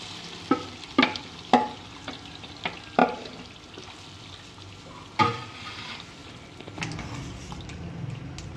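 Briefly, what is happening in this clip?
Yogurt-marinated chicken scraped from a glass bowl into a pot of hot oil and tomatoes, a utensil knocking and clinking many times against the bowl and the pot over a faint sizzle.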